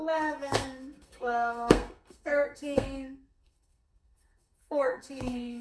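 A woman counting aloud, one drawn-out number at a time, while hardcover and paperback books are set down on a stack, with three short knocks of books landing.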